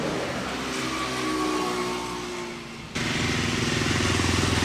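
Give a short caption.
Motor vehicle engine noise, steady with a low hum.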